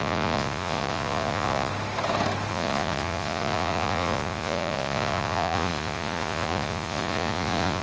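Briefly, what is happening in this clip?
Tractor-driven drum wood chipper running under load, chewing birch logs over the steady running of the tractor engine.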